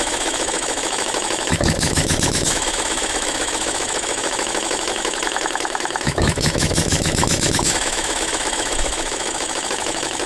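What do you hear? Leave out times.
Philip Duclos 'Odds n Ends' hit-and-miss model engine running, firing in short bursts of rapid exhaust beats separated by quieter spells of coasting. It is running in its cast iron piston rings.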